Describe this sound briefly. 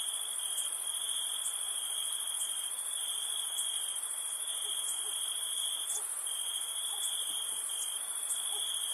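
Night insects such as crickets trilling in a steady, high-pitched chorus.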